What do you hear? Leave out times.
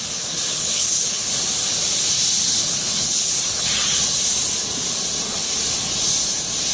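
Blanc-Misseron 020+020 Mallet steam locomotive hissing steam from its open cylinder drain cocks as it moves off slowly.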